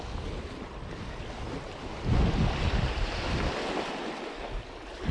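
Gusty wind buffeting the microphone over small waves lapping on a stony lakeshore, the wind gusting hardest about two seconds in.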